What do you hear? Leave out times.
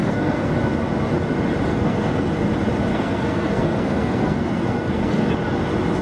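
Steady cabin noise inside a jet airliner on approach to land: the engines' hum and rushing airflow, with a few faint steady tones over it.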